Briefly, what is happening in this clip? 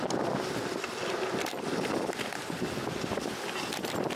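Wind buffeting the microphone of a camera riding on a moving bicycle, over the hiss of tyres rolling on pavement, with frequent small rattles and clicks.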